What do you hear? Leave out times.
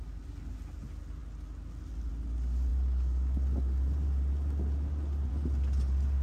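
Open-topped jeep driving over a rough lava track.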